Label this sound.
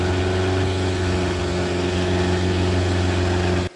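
aircraft engine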